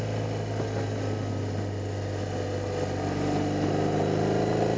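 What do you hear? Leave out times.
BMW R 1200 GS flat-twin (boxer) engine running under way.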